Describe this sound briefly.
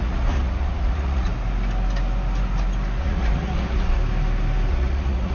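Steady diesel engine drone of a tractor and a forage harvester at work chopping corn silage, heard from inside a tractor cab.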